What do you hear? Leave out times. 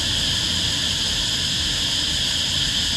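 Gentle surf breaking steadily on a sandy beach, a constant wash with a steady high hiss over it.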